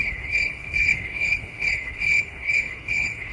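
Cricket chirping, a high-pitched trill that pulses about two and a half times a second. It starts just as the talk breaks off and stops just before the answer, the stock 'crickets' effect for a question met with silence.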